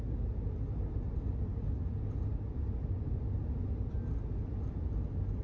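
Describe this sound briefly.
Steady low rumble of a Trinity Railway Express commuter train, heard from inside the passenger coach.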